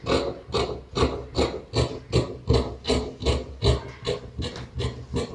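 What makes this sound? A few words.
scissors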